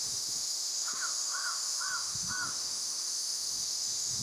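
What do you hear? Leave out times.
A crow cawing.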